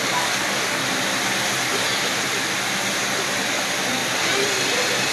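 Steady faint hiss of room tone, with no distinct sound event.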